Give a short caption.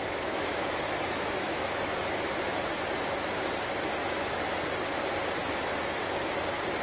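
Steady rushing air noise of a Boeing 747-8 flight deck in cruise, unbroken and even, with a faint steady hum under it.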